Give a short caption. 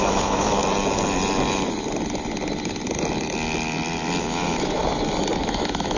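Small petrol engine of a walk-behind power weeder running under load as its tines churn the soil, its pitch wavering as the load changes.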